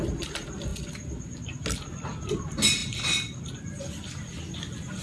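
Close-miked eating and drinking sounds: small mouth clicks, then sips from a glass of iced cola with ice clinking against the glass, loudest about three seconds in.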